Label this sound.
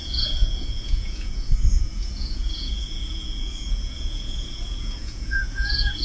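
cricket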